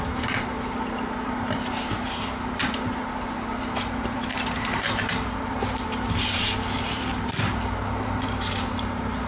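Scattered faint clicks and light taps of a phone's plastic-and-metal top cover with its NFC antenna foil being lifted off and handled, the sharpest click about seven and a half seconds in, over a steady low hum.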